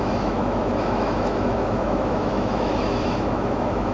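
A steady low hum with an even hiss over it, with no distinct event.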